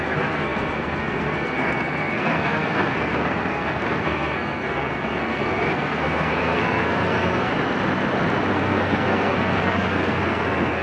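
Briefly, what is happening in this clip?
Motorcycle engine running at road speed, heard from the bike being ridden, mixed with steady wind rush on the microphone.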